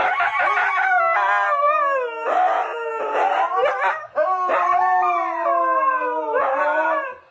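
A husky howling: long, wavering howls that slide up and down in pitch, breaking off about seven seconds in, with one short howl just after.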